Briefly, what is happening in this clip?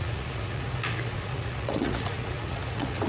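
Scattered light clicks and knocks of the plastic housing of an old Rain Bird sprinkler controller being handled and lifted off its mounting screws, about five in all.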